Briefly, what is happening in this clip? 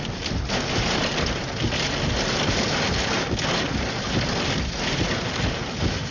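Heavy thunderstorm rain driven by strong wind: a steady, loud rushing hiss with low, uneven buffeting underneath.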